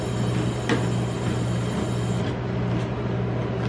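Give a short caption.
Metal spatulas scraping and tapping on the steel cold plate of a rolled-ice-cream machine as the ice cream is spread and chopped flat, with irregular sharp clicks. Under them runs a steady low hum from the machine's refrigeration.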